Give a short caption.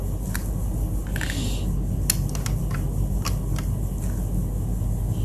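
Small sharp clicks and a brief light scrape from a diecast Toyota Camry model car being handled, its door and boot lid clicking on their small hinges, about a dozen clicks in all.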